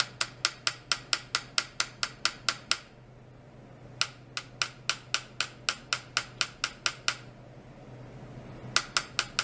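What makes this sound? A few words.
ultrasonic probe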